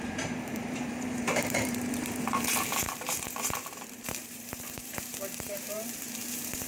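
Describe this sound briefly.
Tuna, sliced garlic and chili frying in oil in a metal pan: a steady sizzle over a low steady hum.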